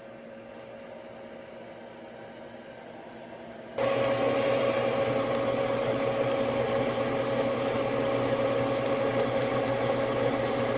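Steady electric hum of an egg incubator's fan motor. About four seconds in it gives way to a much louder steady machine hum at the same pitch.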